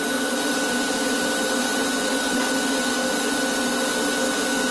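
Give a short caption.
Canister shop vacuum running steadily with a constant high whine as its hose is drawn along the warehouse ceiling trusses, sucking up dust.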